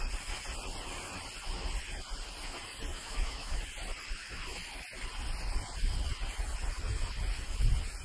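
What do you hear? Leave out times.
Water jet from a Ryobi 1600 psi electric pressure washer's turbo nozzle hissing steadily against asphalt roof shingles as moss is blasted off.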